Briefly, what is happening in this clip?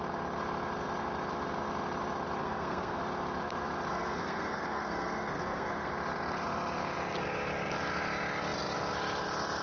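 A small engine running steadily.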